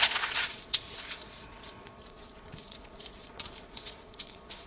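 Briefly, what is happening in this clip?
Scattered clinks, taps and paper rustles of bread dough being handled: flour tapped out of a metal measuring cup onto parchment paper.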